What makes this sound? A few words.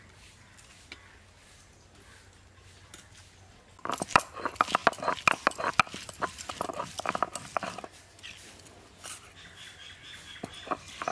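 crow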